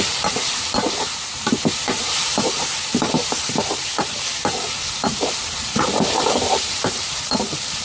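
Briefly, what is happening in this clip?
Food sizzling as it fries in a pan while a spoon or spatula stirs it, with frequent knocks and scrapes against the pan.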